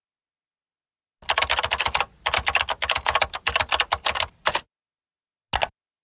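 Computer keyboard typing: a fast run of keystrokes starting about a second in, with a brief break partway through, lasting about three seconds. About a second after the typing stops comes a single click.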